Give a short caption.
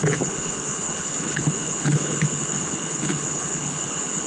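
Blue tits pecking and hammering at sunflower seeds on the wooden floor of a bird feeder.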